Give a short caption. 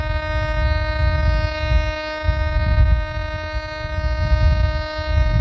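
Metal detector giving a steady, unbroken buzzing tone, over a low, uneven rumble.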